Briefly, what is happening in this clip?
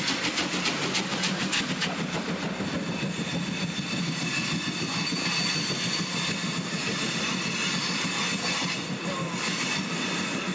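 Two steam locomotives, class 50 No. 50 3648 and class 52 No. 52 8141, working up a grade side by side, their chuffing and running noise growing steadily louder as they approach.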